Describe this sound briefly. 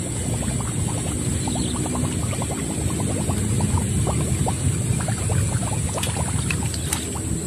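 Wind rumbling on the microphone during a frog-lure retrieve, with light ticking and small water sounds.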